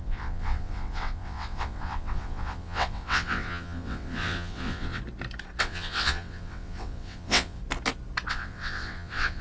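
Scattered light clicks and taps of a plastic toy robot being unscrewed and taken apart by hand, its plastic shell and parts knocking together.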